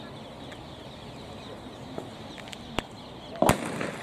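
Starting pistol fired once near the end, a sharp crack that starts the race, after a few seconds of steady outdoor background noise; a faint click comes about half a second before it.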